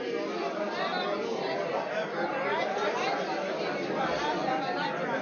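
A congregation reading a Bible verse aloud together: many voices speaking at once, overlapping and slightly out of step, at a steady level.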